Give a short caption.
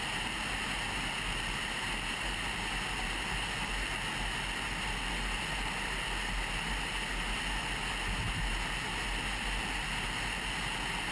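Steady road noise of a car driving at speed, heard from inside: engine, tyres and wind together in an even rush.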